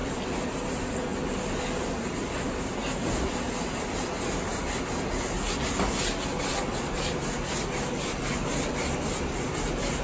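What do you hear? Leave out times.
A gloved hand rubbing wax polish over a workbench top with a pad, a steady scrubbing sound. The wax is a release coat so the fiberglass laid on it will not stick.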